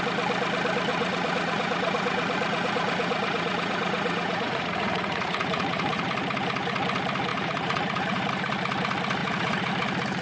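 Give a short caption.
Ford 3000 tractor's three-cylinder engine running steadily with the rocker cover off, its exposed valve train of rocker arms and springs working in a fast, even rhythm.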